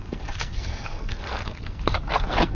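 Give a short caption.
Wet mud and water sloshing and splashing as a bamboo tube trap is worked out of tidal mud and emptied, with scattered short clicks and knocks throughout.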